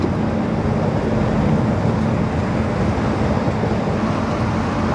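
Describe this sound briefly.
Steady freeway traffic noise with the low hum of an idling emergency vehicle's engine.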